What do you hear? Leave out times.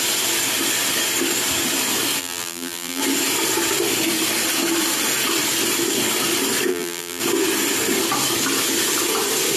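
Bathroom sink faucet running steadily into the basin.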